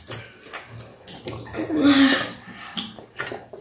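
Wet eating sounds: chewing and lip smacking over saucy food, with scattered small clicks and a brief hum about two seconds in.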